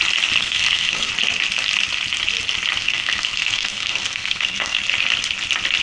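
Tempering of mustard seeds, dried red chillies, curry leaves and asafoetida sizzling in hot oil in an aluminium pot: a steady hiss full of fine crackles.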